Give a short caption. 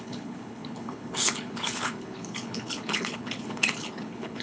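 Boiled crawfish being cracked and peeled by hand close to the microphone: scattered sharp cracks and clicks of shell breaking.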